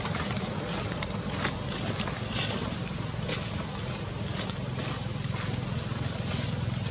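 A steady low hum like a distant motor, with scattered short rustles and clicks from dry leaves.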